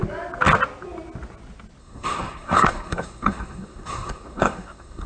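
Nerf Delta Trooper blaster being primed and fired at a steady pace: several sharp plastic clacks at irregular spacing, the loudest about three seconds in, as the shooter empties the clip.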